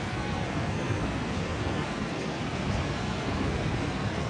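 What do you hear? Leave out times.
Steady, even rush of heavy surf breaking against the foot of a sea cliff, mixed with wind.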